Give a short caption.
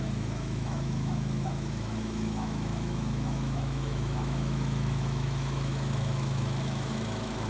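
Petrol lawn mower engine running steadily, its pitch wavering slightly now and then.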